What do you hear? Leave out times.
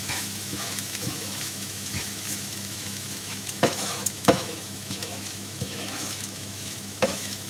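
Wooden spoon stirring a mix of chorizo, onion, corn kernels and breadcrumbs in a non-stick frying pan, the mix sizzling steadily. The spoon knocks against the pan now and then.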